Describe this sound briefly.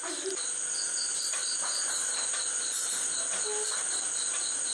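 Insects chirping.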